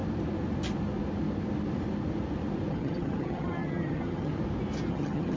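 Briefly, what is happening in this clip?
Steady low rumble of a jet airliner's engines and rushing airflow heard inside the passenger cabin during descent on final approach, with a steady hum underneath.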